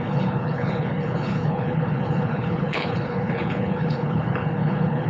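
Steady background hum with a faint even tone, under light handling of fabric and a metal zipper, with one sharp click about two and a half seconds in.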